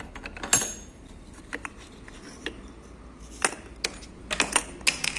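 Metal tools and parts clinking and knocking: scattered sharp metallic clicks, with a cluster near the end, as the bearing press and socket are taken off an A/C compressor pulley with its newly fitted bearing, held in a vise.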